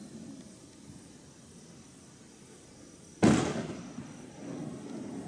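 A single firework bursting about three seconds in: one sudden loud bang that dies away over about a second, over a low steady background noise.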